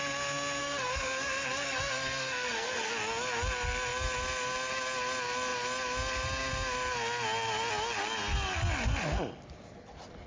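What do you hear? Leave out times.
Air-powered sander running at high speed with a steady whine, its pitch dipping each time the pad bites into the fibreglass body filler.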